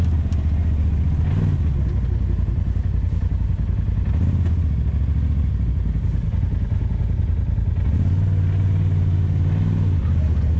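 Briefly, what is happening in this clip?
Off-road vehicle engine running steadily on the trail.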